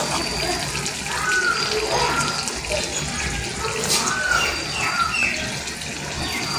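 Curry simmering in a pan on a gas stove, bubbling faintly with small scattered pops.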